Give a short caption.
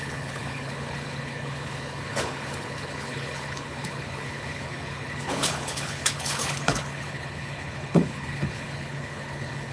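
McNeilus rear-loader garbage truck idling while recyclables and bins knock and clatter against the hopper.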